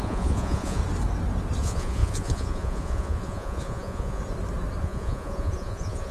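Wind buffeting the microphone outdoors, a steady low rumble, with a few faint bird chirps near the end.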